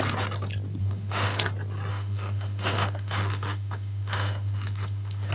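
Close-up chewing and crunching of crispy fried chicken wings, with short crunches every second or so, the strongest near the start. A steady low electrical hum runs underneath.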